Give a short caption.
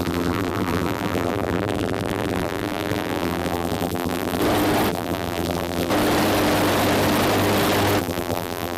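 UH-1Y Venom helicopter's twin turboshaft engines and rotors running.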